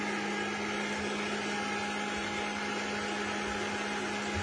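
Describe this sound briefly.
Vitamix blender motor running hard, blending a smoothie of fruit, oats, almond milk and ice.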